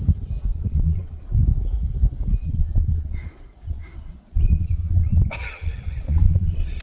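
Irregular gusty rumbling of wind on the microphone that dies down near the end, over a steady high insect drone, with a couple of brief sharp clicks late on.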